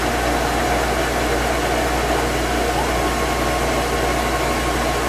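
Steady running of a vacuum cleaner together with a CNC wood lathe spinning a spindle blank, an even noise with a faint hum. The tool is still making passes in the air, so there is no cutting sound yet.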